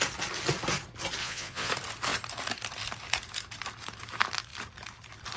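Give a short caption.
Irregular crackling and rustling, like something being crumpled or torn by hand.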